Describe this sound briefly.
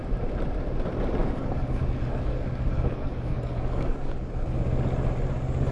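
Kawasaki Versys 650's parallel-twin engine running steadily, heard on board while riding along a dirt road.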